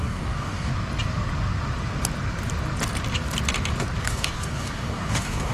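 A trout flopping in a rubber landing net with the treble-hooked lure still in it: scattered light taps and splashes, thickest from about three seconds in, over a steady low rumble.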